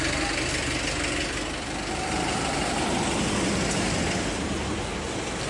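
Steady low rumble of road traffic on the street beside the promenade, with no single event standing out.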